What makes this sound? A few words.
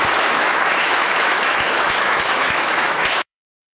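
applause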